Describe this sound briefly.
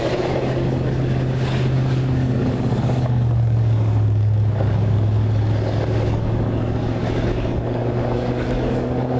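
Long freight train of container well cars and tank cars rolling past, with the steady noise of steel wheels on the rails.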